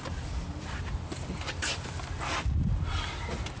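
Cargo being shifted in an open car boot: light rustling and clicks, with a dull thump a little under three seconds in, over a steady low rumble.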